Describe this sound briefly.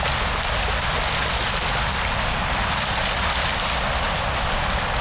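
Labradors splashing and running through shallow floodwater, over a steady wind rumble on the microphone and an even hiss.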